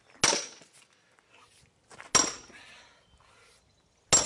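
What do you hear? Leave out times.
A steel splitting wedge is hammered into a log round.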